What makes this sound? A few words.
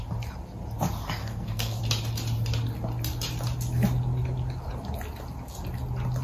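pets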